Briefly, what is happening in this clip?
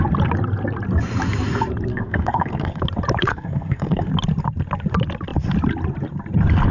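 Scuba diver breathing underwater through a regulator.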